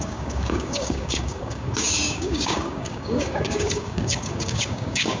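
Tennis rackets striking the ball in a rally: a few sharp pops one to two seconds apart, the loudest about halfway through.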